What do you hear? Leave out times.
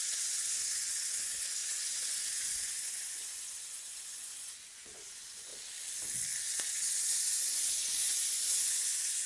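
Pancetta-wrapped monkfish sizzling in oil in a frying pan over gentle, reduced heat: a steady frying hiss.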